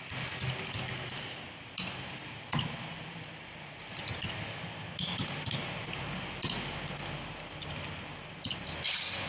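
Typing on a computer keyboard: quick runs of sharp key clicks in irregular bursts, with short pauses between them.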